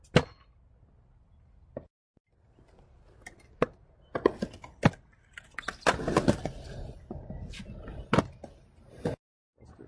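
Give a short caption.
Stunt kick scooter rolling on concrete, with sharp clacks and knocks at irregular times as its wheels and deck hit the surface.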